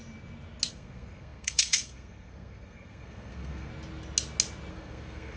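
Hand crimping tool closing on a small connector pin: a few sharp metallic clicks, with a close pair about one and a half seconds in and another pair near the end.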